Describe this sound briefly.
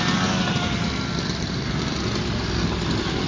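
A long procession of Vespa scooters riding past, many small engines running together, with single scooters rising and falling in pitch as they pass close.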